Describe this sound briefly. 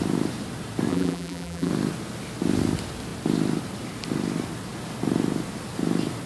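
Flame point Siamese cat purring steadily close up.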